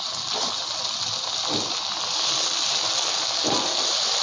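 Onions, green chillies and dried anchovy powder sizzling in hot oil in a metal wok as a wooden spatula stirs them: a steady frying hiss that swells a little about halfway through, with a couple of light spatula knocks.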